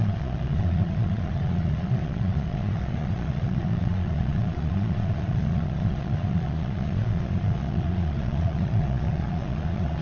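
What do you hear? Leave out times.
Steady low background hum and rumble with a faint steady tone above it, unchanging throughout.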